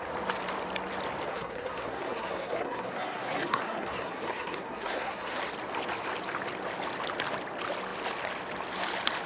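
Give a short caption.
Kayak paddling close on the water: steady lapping and trickling against the hull.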